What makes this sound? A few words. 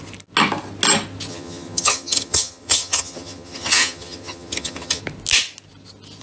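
plastic packaging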